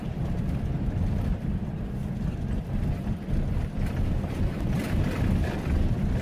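Safari vehicle driving over rough ground, heard from inside the cabin: a steady low rumble of engine and road noise with a few rattles and knocks.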